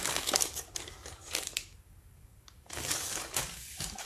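Clear plastic bag crinkling as a hard plastic graded-comic slab is slid out of it. There are two stretches of rustling with a short pause of about a second between them.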